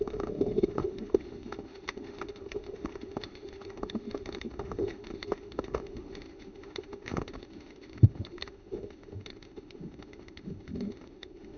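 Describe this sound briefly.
Underwater sound picked up by a camera in its waterproof housing: a muffled, steady low drone with many scattered clicks and knocks.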